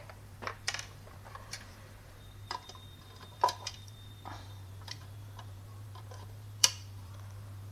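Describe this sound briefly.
Scattered small clicks and light knocks of a screwdriver and hard plastic parts as screws are undone and the casing of an electric iron is opened, over a steady low hum.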